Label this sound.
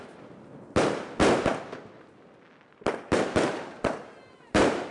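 firework cake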